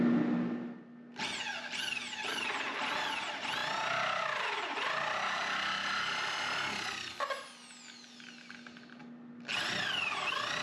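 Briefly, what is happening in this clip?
Electric drill boring a hole through a plastic gutter corner piece.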